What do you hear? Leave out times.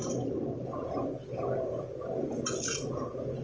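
Granulated sugar tipped into a glass mixing bowl.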